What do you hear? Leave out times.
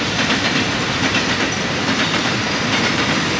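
Freight train of container flatcars rolling past close by at speed: a loud, steady rumble of steel wheels on the rails with repeated clicks of wheels passing over rail joints.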